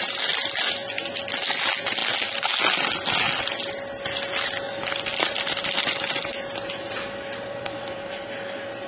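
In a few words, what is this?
card wrapper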